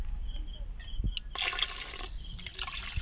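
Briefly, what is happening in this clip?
Water being poured from a steel vessel into an aluminium pot of stuffed brinjals, in several splashing pours.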